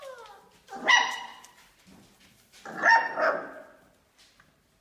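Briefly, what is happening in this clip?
Australian Labradoodle puppies, five weeks old, giving a few short whines that fall in pitch.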